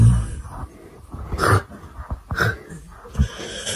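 A dog breathing noisily through its nose and loose lips, in several short snorting puffs about a second apart.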